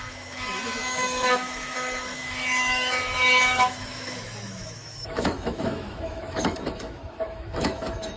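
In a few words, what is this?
lathe, punch press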